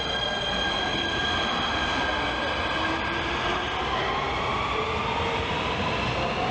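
Nuremberg U-Bahn train pulling away from the platform and accelerating, its electric traction motors whining in several tones that rise steadily in pitch over the rumble of the wheels on the rails.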